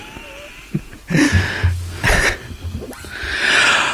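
Two soft knocks, then a long breathy exhale close to the microphone that swells near the end and stops.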